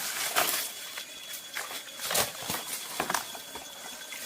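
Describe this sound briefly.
Dry leaf litter and twigs rustling and crackling as someone crouches and works with their hands in it. The sounds come in irregular bursts.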